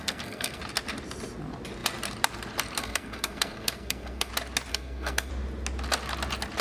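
Circular Knitic circular knitting machine turned by hand: its needles click and clack several times a second, unevenly, as they are driven up and down to catch the yarn for the first cast-on rounds.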